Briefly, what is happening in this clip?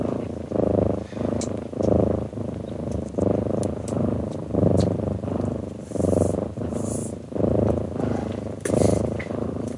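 Kitten purring steadily, the low rumble swelling and fading in a regular rhythm with each breath.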